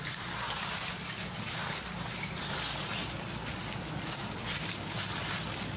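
Steady wind-like rumble and hiss on the microphone, with scattered rustles and crackles of dry leaf litter as macaques walk over it.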